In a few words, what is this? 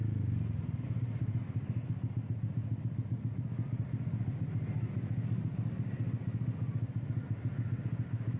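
scooter exhaust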